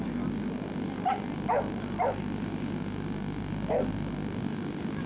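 A boxer dog gives four short barks: three in quick succession a little under one and a half seconds in, then one more about three and a half seconds in, over a steady low background hum.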